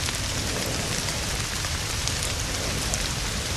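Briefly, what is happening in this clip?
Steady rain falling on forest leaves and ground, picked up by a trail camera's microphone.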